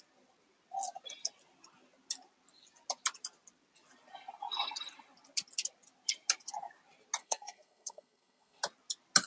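Typing on a computer keyboard: irregular keystroke clicks at an uneven pace, with a louder key press near the end.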